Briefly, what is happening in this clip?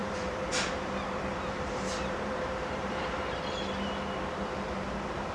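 Steady low machinery hum of the Regal Princess cruise ship over a constant rushing background.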